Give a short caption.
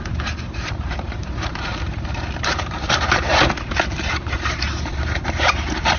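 Small cardboard shipping box being opened by hand: irregular scraping and rubbing of cardboard with a few sharper clicks and snaps.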